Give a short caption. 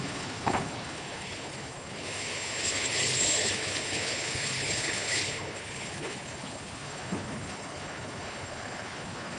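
STROMAB CT600 automatic angle crosscut saw working through its cycle.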